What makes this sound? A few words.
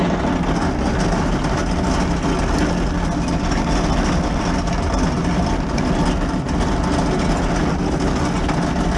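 treadmill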